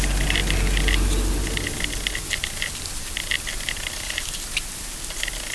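Cat licking paste from a squeeze-tube treat, quick wet tongue clicks coming in short runs several times over.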